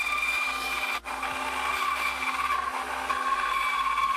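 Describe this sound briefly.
Cordless drill spinning a small high-speed-steel circular saw blade on a mandrel, cutting through a plastic panel.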